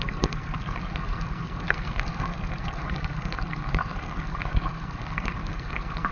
Walking Holme BlckplBridge
Water flowing underneath a footbridge.
Kirklees, UK, 29 May 2011